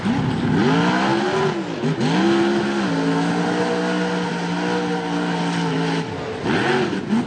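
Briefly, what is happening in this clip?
Supercharged mud truck V8 revving hard.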